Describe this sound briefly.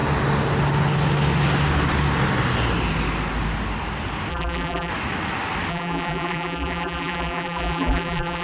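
Road traffic on a wet street: a steady hiss of tyres on wet asphalt.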